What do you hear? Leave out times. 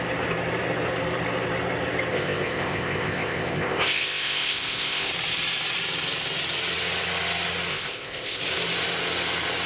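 A wood lathe switches on and runs with a steady motor hum.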